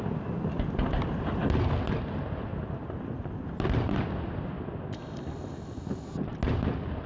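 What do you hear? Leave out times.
Aerial firework shells bursting.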